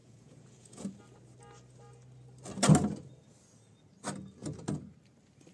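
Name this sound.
livestock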